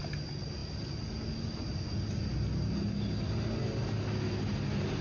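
Low, steady rumble like a vehicle engine running, slowly growing louder, with a faint steady high-pitched tone above it.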